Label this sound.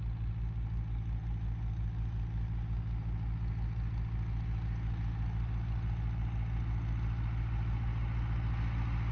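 tractor engine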